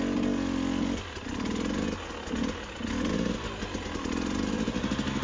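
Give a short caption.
Enduro dirt bike engine running steadily.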